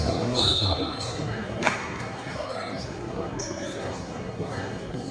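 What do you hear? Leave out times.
Basketball dribbling on a hardwood gym floor, with the voices and shouts of players and spectators echoing in the gym. There are brief high sneaker squeaks a few times.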